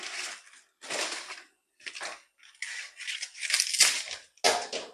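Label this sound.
banana leaves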